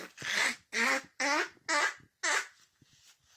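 A high-pitched voice making a run of six short, loud vocal sounds about half a second apart, the first one quieter.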